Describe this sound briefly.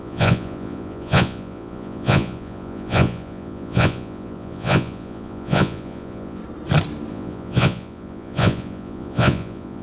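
A heavy knife makes honekiri cuts across a pike conger (hamo) fillet, each stroke ending in a sharp tap on a wooden cutting board.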